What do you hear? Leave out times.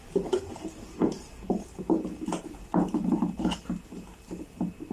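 A spoon stirring thick bhajia batter in a glass bowl, with irregular knocks and clicks against the glass and soft wet squelching.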